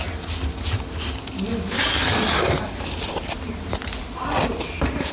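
Plastic squeeze water bottle being handled: a short rasping scrape about one and a half seconds in, then light clicks and knocks against the counter.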